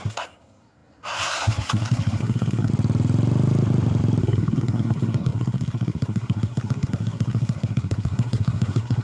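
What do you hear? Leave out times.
Bored-up Yamaha Mio scooter's single-cylinder four-stroke engine being electric-started through a DSM racing exhaust silencer.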